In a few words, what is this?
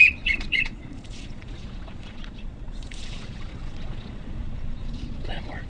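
bird calls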